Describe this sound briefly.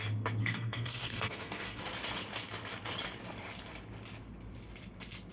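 Foley props handled close to a microphone: a light bulb and small metal pieces rattled and clinked.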